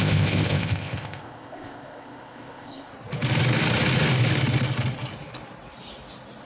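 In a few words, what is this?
sewing machine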